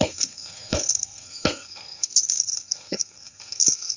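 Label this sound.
stake pounding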